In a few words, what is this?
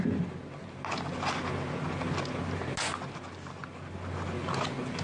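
circuit breaker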